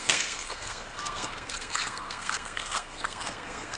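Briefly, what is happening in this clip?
Snow crunching: irregular crisp crackles and clicks over a steady hiss.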